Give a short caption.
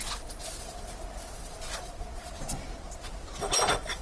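Fingers working gritty, perlite-rich potting mix around jade plant stems in a plastic nursery pot: scattered faint scratching and crunching.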